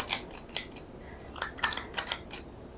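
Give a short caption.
Metal spring-loaded cookie scoop clicking and scraping as it scoops dough and snaps it out onto a metal baking sheet.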